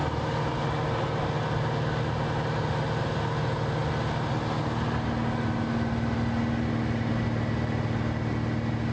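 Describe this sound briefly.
Cessna 180's six-cylinder piston engine and propeller droning steadily in flight, heard inside the cabin with wind hiss.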